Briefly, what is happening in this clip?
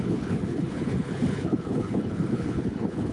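Steady wind rushing over the microphone aboard an open-sided boat under way across open water, with the low rumble of the boat's passage.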